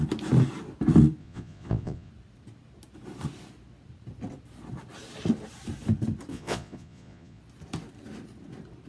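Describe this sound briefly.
Silver duct tape being pulled off its roll and pressed onto a cardboard box in short bursts, with a few sharp clicks on the cardboard in between.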